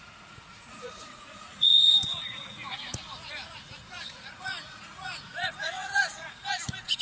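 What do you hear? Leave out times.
Football players shouting to each other across the pitch, with the thuds of the ball being kicked. Short high whistle blasts cut through.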